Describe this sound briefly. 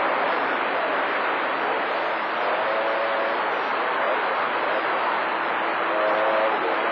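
CB radio receiving channel 28 skip.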